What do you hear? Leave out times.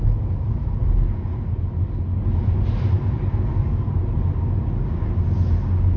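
Steady low rumble of a car driving through city traffic, heard from inside the cabin: road and engine noise.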